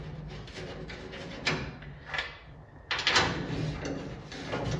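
Metal parts being handled and fitted at a car's front grille: a couple of short clinks, then a longer stretch of scraping and rattling about three seconds in, as a bracket and bolts are worked into place.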